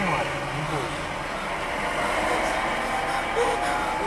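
Steady vehicle running noise, a loud even rush with no breaks, with a faint tone rising slowly in pitch in the second half.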